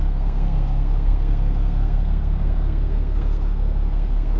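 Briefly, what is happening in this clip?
Pickup truck engine running, heard from inside the cab as a steady low hum.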